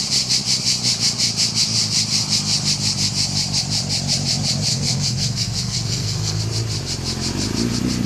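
Motorcycle engine running as the bike rides up and approaches, getting louder near the end. Over it, a loud, high, pulsing insect chorus of several pulses a second, which fades about halfway.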